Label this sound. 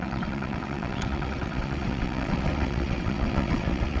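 boat engine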